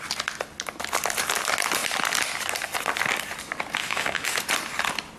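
Metallized anti-static bag crinkling as it is handled and pulled open around a circuit board: a dense, irregular run of sharp crackles.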